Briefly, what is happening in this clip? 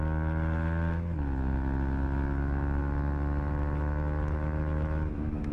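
Bajaj Pulsar NS200's single-cylinder engine running through an aftermarket Akrapovic slip-on exhaust on a new bend pipe while riding.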